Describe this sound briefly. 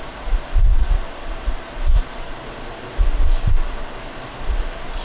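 Computer mouse clicking at irregular intervals as joints are selected one by one in a 3D model, along with dull low thumps.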